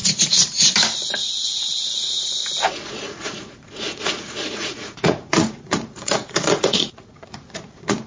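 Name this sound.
Lego bricks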